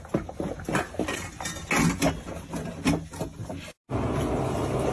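A string of light clicks and knocks from pets eating at ceramic feeding bowls, the loudest about two seconds in. After about four seconds it cuts to steady room noise with a low hum.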